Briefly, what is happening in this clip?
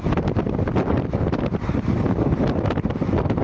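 Passenger train running at speed, heard from the coach's open doorway: steady rumble of the wheels on the rails with frequent short clicks of rail clatter, under heavy wind buffeting the microphone.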